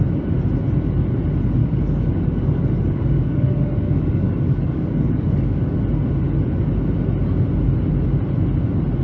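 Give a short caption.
Steady cabin roar of a Boeing 737-900's CFM56 turbofan engines and rushing airflow, heard from inside the passenger cabin on approach: a low, even rumble with a few faint steady tones above it.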